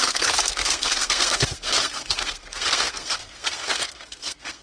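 A shipping bag being pulled and torn open by hand, its material rustling irregularly, coming and going.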